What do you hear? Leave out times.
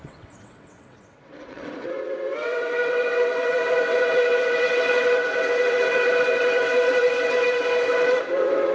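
Shay geared steam locomotive's whistle blowing a series of long blasts, several notes at once, each sliding up in pitch as it opens and sagging as it closes. Between the blasts the locomotive's exhaust works hard on the climb.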